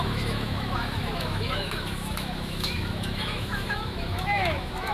Walking in the traditional market
Yunlin County, Taiwan, 25 January